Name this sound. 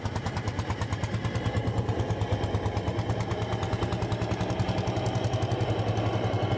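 tractor engine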